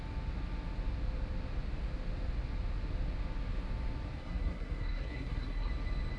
from Cultural Center station to Weiwuying Station
Lingya District, Kaohsiung City, Taiwan, May 2014